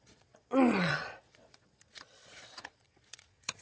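A man's straining groan, falling in pitch, about a second in, followed by a few faint clicks. The groan comes from the effort of working a stubborn hose clamp off with pliers.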